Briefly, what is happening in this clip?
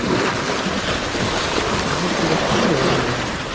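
Sea swell washing against the rocky shoreline below.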